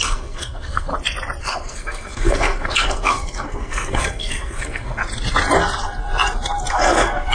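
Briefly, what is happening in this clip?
Close-up chewing and biting of rice and boiled egg by two people eating by hand, with many soft clicks and smacks from mouths and from fingers mixing rice.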